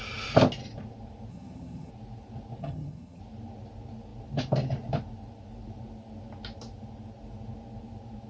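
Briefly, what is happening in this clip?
Light clicks and taps of small parts being handled on a workbench.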